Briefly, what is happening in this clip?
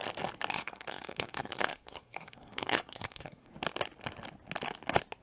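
Plastic wrapper of a Peanut M&M's bag crinkling as it is handled close to the microphone.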